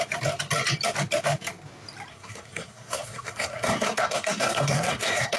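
Hibiscus juice being stirred with a long spoon in a plastic bucket, the spoon knocking lightly against the sides in quick ticks, several a second. The ticking pauses for about a second and a half midway, then starts again.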